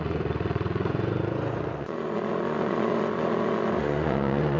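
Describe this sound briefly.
Yamaha Mio scooter's single-cylinder four-stroke engine running.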